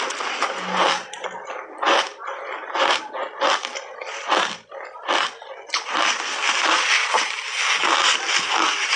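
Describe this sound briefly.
Close-miked crunching and chewing of matcha-powder-coated shaved ice.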